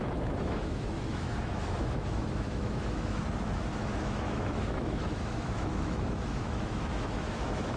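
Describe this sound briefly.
Motorboat engine running steadily as the boat moves along under power, with wind buffeting the microphone and water rushing past the hull.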